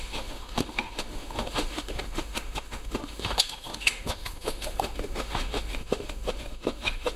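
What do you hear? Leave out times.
Close-miked chewing and wet mouth smacks of someone eating large cooked river snails, a dense run of small clicks and squelches that goes on without a break.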